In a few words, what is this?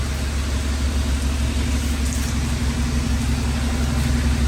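car engine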